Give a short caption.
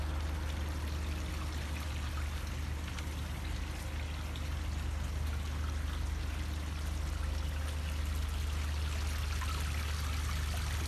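Koi pond water running and trickling steadily, with a steady low rumble underneath.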